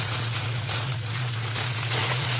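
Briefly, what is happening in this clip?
Clear plastic wrapping crinkling irregularly as it is handled, over a steady low hum.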